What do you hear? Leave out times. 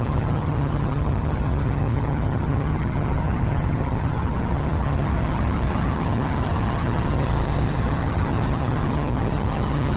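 Steady road traffic on a busy city avenue: a continuous noise of passing vehicles' engines and tyres.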